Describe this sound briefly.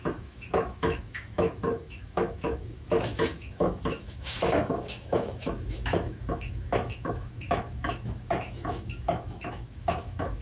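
Handmade wooden gear clock ticking steadily.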